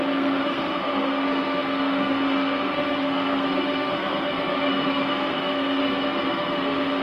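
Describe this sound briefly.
Cooling fans of a Cisco Catalyst 5509 switch chassis running steadily while it boots: a constant whir with a hum and a steady whine.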